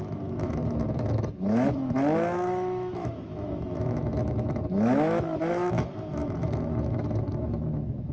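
Cadillac CTS engine and exhaust revved at a standstill. A rev is held at the start, then two more sharp revs come about one and five seconds in, each climbing, holding briefly and dropping back to a steady idle.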